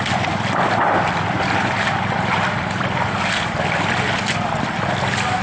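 Steady rush of flowing stream water, with scattered short clicks and a slightly louder burst about half a second in.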